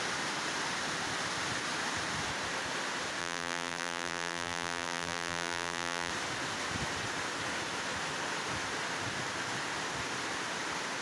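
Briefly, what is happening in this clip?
Heavy monsoon rain pouring down steadily: a loud, dense, even hiss that does not let up.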